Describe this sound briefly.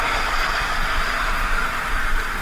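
Wind buffeting the microphone of a helmet-mounted camera, with gusty low rumbles under a steady hiss of highway traffic and road noise.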